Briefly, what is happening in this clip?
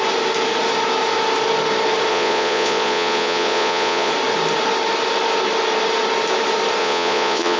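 TIG welding: a steady electrical hum and hiss from the welding set and arc while a bead is laid with filler rod.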